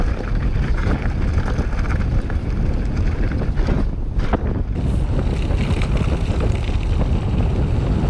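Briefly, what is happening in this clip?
Wind buffeting the microphone and knobby mountain-bike tyres rolling over a dirt and gravel trail during a fast descent, a loud steady rumble.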